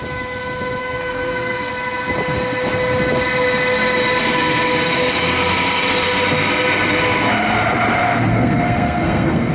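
DB class 101 electric locomotive hauling an Intercity train as it rolls past close by. The locomotive gives a steady electric whine that changes pitch about three quarters of the way through, over a rumble of wheels on rail that grows louder as it comes alongside.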